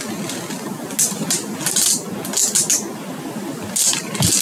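Pages of a hardcover picture book being handled and turned: a series of short, crisp paper rustles and taps, the loudest about four seconds in.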